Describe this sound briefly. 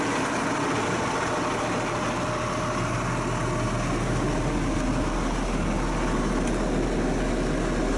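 Case Maxxum MX170 tractor's six-cylinder Cummins diesel idling steadily.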